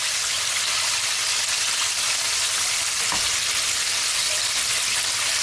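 Chicken pieces deep-frying in hot oil, a steady loud sizzle. The chicken is done and floating at the top. There is one light click about three seconds in.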